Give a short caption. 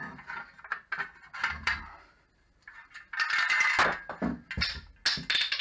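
Metal-on-metal clicking, knocking and scraping as the tension arm is worked off the Tacx Flux trainer's steel frame.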